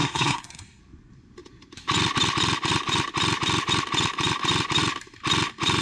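Airsoft electric gun firing on full auto at about ten shots a second, its gearbox whining under the shots. A burst ends in the first half-second, a long burst of about three seconds follows, then two short bursts near the end.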